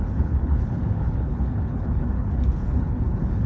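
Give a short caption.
Car driving on a highway, heard from inside the cabin: a steady low rumble of engine and tyres on the road.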